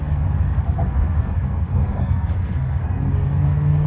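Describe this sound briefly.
Steady low rumble of distant city traffic, with engine hums that rise and fall as vehicles pass.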